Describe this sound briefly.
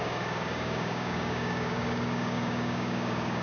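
A Richpeace 12-head flat embroidery machine running steadily through a test run, its needle heads stitching together.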